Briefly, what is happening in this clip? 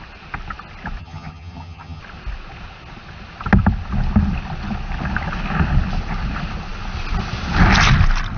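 Whitewater rapids rushing and splashing around a kayak, with wind buffeting the microphone.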